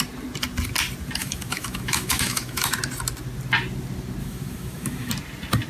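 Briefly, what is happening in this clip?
Irregular small clicks and taps of a metal precision screwdriver working on screws in a small laptop's plastic case, with hands handling the case.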